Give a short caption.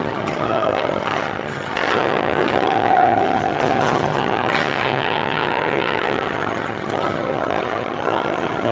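Ice hockey play: skates scraping on the ice, sharp knocks of sticks, puck and boards, and short shouts from players, all carrying in a large, mostly empty rink.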